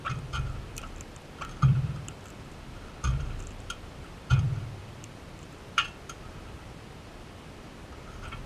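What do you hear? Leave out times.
Crimson rosella cracking and husking sunflower seeds at a feeder bowl: scattered sharp clicks and crunches, with a few short low thumps.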